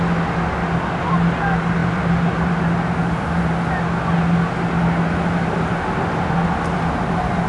Maribor, Slovenia - city night ambience 7th floor
city heard at an open window, 7th floor of Maribor Hotel City. some drones and tones from unclear sources.
(PCM D-50)
2 September 2012